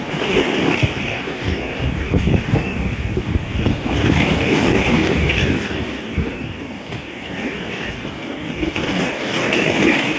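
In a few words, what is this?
waves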